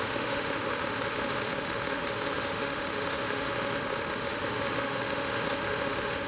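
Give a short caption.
Mack MP7 inline-six diesel idling steadily, heard close up in the open engine bay.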